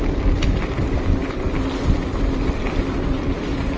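Wind rushing over the microphone of a moving electric bike, with low rumble and a steady low hum from the bike running underneath.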